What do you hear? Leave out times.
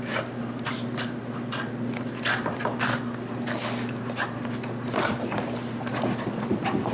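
Scottish terrier and cat play-fighting on carpeted stairs.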